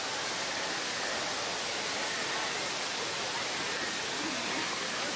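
Steady rushing of artificial waterfalls pouring down theme-park rockwork, with faint crowd chatter underneath.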